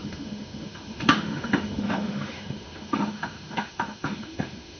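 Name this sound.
spoon and wok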